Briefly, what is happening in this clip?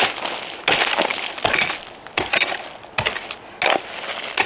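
A hand hoe chopping into soil on a slope covered in dry leaf litter.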